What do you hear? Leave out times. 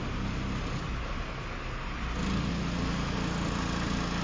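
Engine of a crane truck running steadily.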